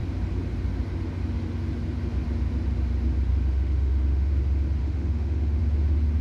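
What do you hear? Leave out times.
Steady low rumble and hum of a passenger train as heard inside the coach while it rolls along.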